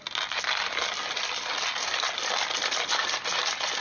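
Hario Mini Mill Slim hand coffee grinder being cranked, its ceramic burrs crushing coffee beans: a steady, rapid crackling crunch of many small clicks.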